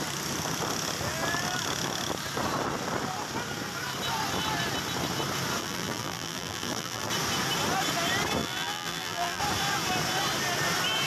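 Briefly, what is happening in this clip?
Motorbike engines and road noise on the move.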